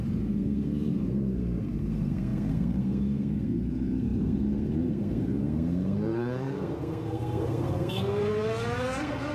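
Superbike engines running as the bikes ride off. From about five and a half seconds in, one engine revs up in a long rising pull that lasts about three seconds.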